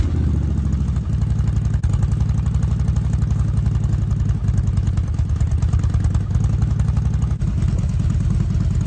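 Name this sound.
motorcycle exhaust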